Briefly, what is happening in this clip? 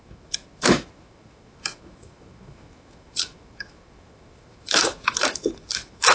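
Old wooden roof boards cracking and knocking as they are pried up and torn off a log hut roof: a few separate cracks.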